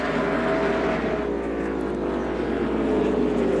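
NASCAR Cup race car's V8 engine at full throttle, held high at around 7,000 rpm. Its pitch eases slightly downward in the second half.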